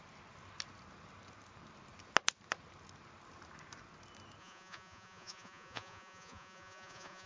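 Wood fire burning in a metal fire pit, crackling: scattered sharp pops over a faint steady hiss, with the loudest cluster of three pops about two and a half seconds in.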